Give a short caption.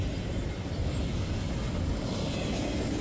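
Double-stack intermodal freight cars rolling past on the main line.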